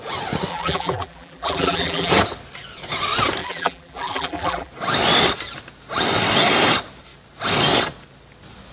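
Redcat Gen8 RC rock crawler's electric motor and geared drivetrain whining in about six short bursts of throttle, each rising in pitch, as it climbs over rocks. The bursts stop near the end.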